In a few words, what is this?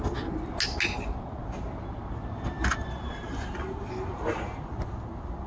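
clicker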